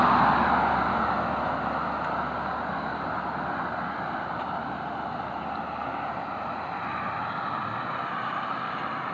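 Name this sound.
car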